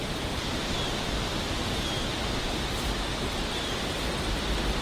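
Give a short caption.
Steady outdoor background hiss in woodland, with low rumbles now and then and a few faint, short high chirps.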